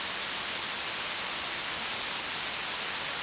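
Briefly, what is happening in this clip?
Steady, even hiss like static, with no other sound on top of it.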